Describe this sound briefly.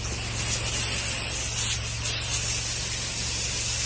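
Pressure-washer jet spraying against a stucco wall, a loud steady hiss of water over a steady low hum, rinsing off house wash mix and the fungus gnats it has loosened.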